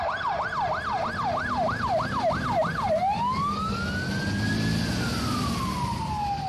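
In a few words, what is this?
fire engine siren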